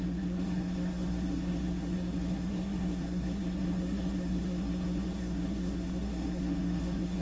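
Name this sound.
electrical hum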